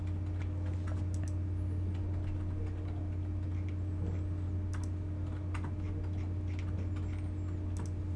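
Steady low hum with faint, irregular clicks now and then.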